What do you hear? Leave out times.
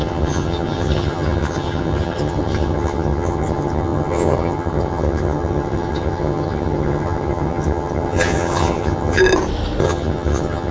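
Fingers squeezing and mixing water-soaked rice (panta bhat) with onion in a bowl: soft wet squishing.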